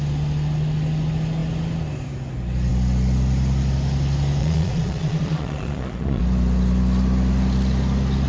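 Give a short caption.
Heavy truck's diesel engine running under load on a climb, heard inside the cab.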